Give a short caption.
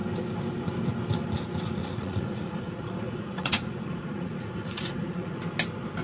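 Wire balloon whisk beating thick cream-cheese cheesecake batter in a glass bowl: quick, irregular scraping and clicking of the wires against the glass.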